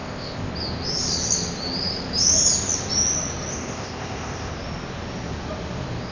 Anapa. - Morning symphony. Anapa Lazurnaya hotel.
Fourth-floor balcony. Sunny morning.
Tech.: Sony ECM-MS2 -> Tascam DR-680.
7 August 2013, 07:35